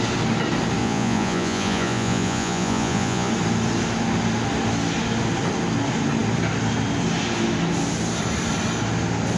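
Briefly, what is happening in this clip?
R46 subway train running into the station and slowing to a stop, with a steady rumble of wheels on rail and a low hum from the car.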